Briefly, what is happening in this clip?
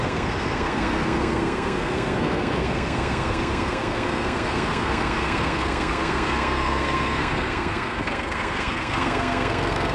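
Go-kart engine running hard on a lap, its note rising and falling with the throttle, with a few brief dips where it eases off.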